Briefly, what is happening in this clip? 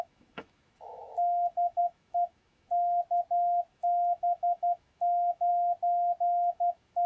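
A ham transceiver's CW sidetone, a steady single-pitch beep keyed in Morse code dits and dahs from a 3D-printed paddle key. In the pauses in sending.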